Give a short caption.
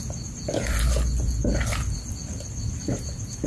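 A metal spoon stirring thin rice-flour and coconut-milk batter in a plastic tub.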